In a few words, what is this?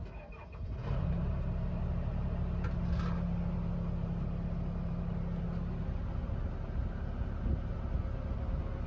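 diesel engine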